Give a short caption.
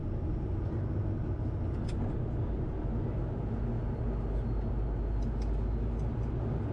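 Bombardier Challenger 350 business jet at takeoff power, heard from the cockpit.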